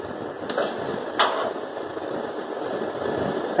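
Steady background room noise with two short, sharp clicks, about a second in and again about half a second later. A man's voice starts right at the end.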